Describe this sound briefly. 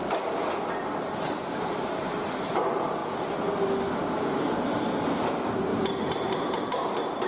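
Hydraulic breaker (hydraulic hammer) on an Atlas wheeled excavator hammering into a brick wall: a fast, continuous rattle of blows. A steady whine comes and goes over it.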